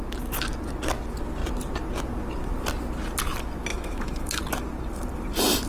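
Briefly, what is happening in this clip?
Close-up chewing and crunching of food, with many short sharp crunches scattered throughout: crispy fried danggit (dried rabbitfish) eaten with rice.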